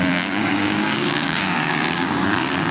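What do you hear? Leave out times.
Several MX2-class motocross bike engines revving hard as they race through corners. Their pitches overlap and rise and fall with throttle and gear changes.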